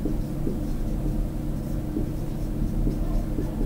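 Marker pen writing on a whiteboard: faint, irregular strokes over a low steady hum.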